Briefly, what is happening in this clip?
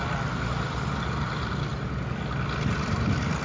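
John Deere tractor's diesel engine running steadily as the tractor pulls a cultivator across ploughed soil.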